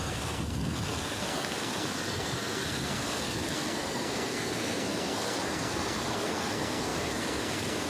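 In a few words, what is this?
wind and water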